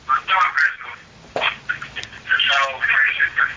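Voices on a voicemail played back through a phone's loudspeaker, thin and telephone-narrow, with a short pause about a second in.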